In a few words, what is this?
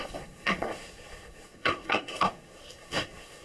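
scraper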